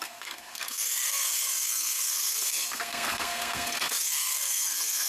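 Sliding compound miter saw running and crosscutting a 3-inch-thick hard maple leg blank. The saw comes in about a second in as a high whine that slides down in pitch and climbs again partway through the cut.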